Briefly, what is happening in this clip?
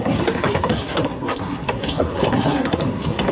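Light clicks and knocks of fishing gear on a boat.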